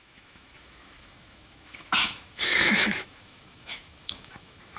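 Basset hound puppy giving two short breathy huffs a little under half a second apart, the second longer, then a single faint click about a second later.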